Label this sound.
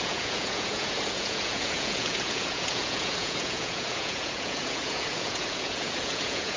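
rain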